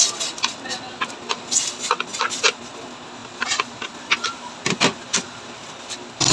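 A wooden spatula scrapes and taps on a ceramic plate as sliced onion, ginger and tomatoes are pushed into a stainless steel pot of water, making a scatter of light clicks and knocks. Near the end, a loud, steady rushing noise with a low hum cuts in suddenly.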